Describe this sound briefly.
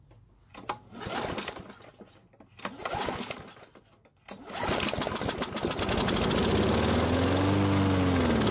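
Briggs & Stratton lawn mower engine: two short pulls that don't catch.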